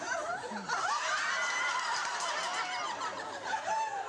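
Laughter: a man and his listeners laughing together, growing louder about a second in.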